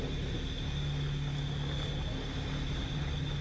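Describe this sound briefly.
Fishing boat's engine and longline hauler running steadily while the line is hauled in over the rail roller. There is a low rumble, a low hum that drops out briefly a few times, and a steady high whine.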